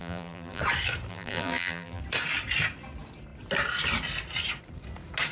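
Metal spoon stirring potato chunks into a stainless steel pan of curry, scraping and knocking against the pan's sides with several sharp clanks.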